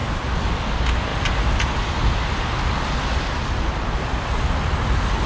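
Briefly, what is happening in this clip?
City traffic on a wet, slushy road.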